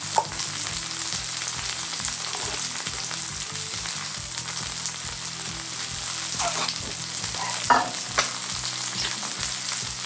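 Slices of pork belly sizzling as they fry in a hot pan, a steady frying hiss with a couple of brief sounds near the middle.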